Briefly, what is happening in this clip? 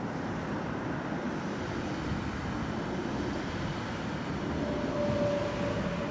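Two coupled ICE T high-speed electric multiple units (DB class 415) passing at speed.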